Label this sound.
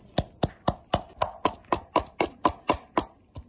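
mortar and pestle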